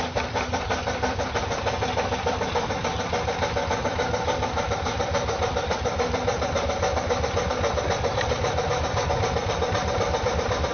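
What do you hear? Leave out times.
Scale Wood Brothers 22/70 steam traction engine running, its exhaust beating in a quick, even rhythm that grows steadily louder as it draws near.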